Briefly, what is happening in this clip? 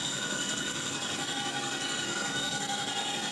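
A steady machine drone with several high, unchanging whining tones over a constant rushing noise.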